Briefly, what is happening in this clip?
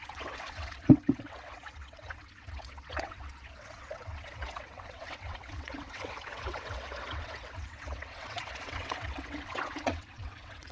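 Shallow muddy stream water flowing and trickling, stirred by hands and feet sloshing through it.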